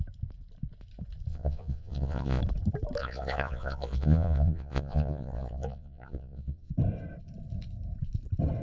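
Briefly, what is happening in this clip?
Underwater sound from a spearfisher's camera.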